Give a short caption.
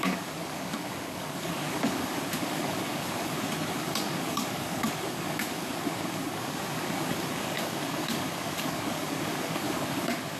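Sharp knocks of a blade chopping and cutting a section of green bamboo, about a dozen strikes at uneven intervals, over the steady rush of a forest stream.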